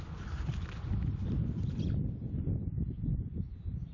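Footsteps swishing and thudding through low leafy crop plants, with a low rumble of wind buffeting the microphone; the brushy rustle of the plants fades out about two seconds in.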